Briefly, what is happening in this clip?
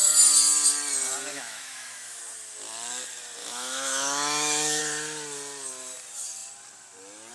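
Handheld brush cutter engine running and revving up and down as it cuts grass.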